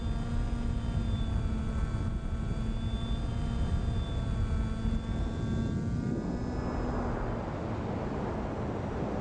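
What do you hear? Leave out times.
Onboard sound of an RC FPV plane in flight: the motor and pusher propeller give a steady whine that wavers slightly in pitch, over wind rushing past the microphone.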